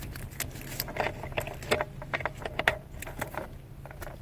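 Plastic wiring-harness connectors and bundled wires clicking and rattling lightly as they are handled and fitted to an F-body Camaro's body control module. Scattered small clicks, thinning out after about three seconds.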